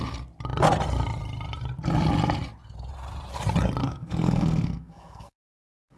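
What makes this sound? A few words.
big cat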